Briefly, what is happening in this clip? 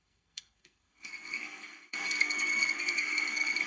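Metal clicks and clinks as a lathe's quick-change tool holder is adjusted and clamped with a spanner.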